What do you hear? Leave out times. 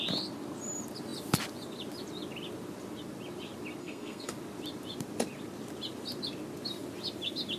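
Birds chirping outdoors in repeated runs of quick, high notes, over a steady low hum, with a few sharp clicks.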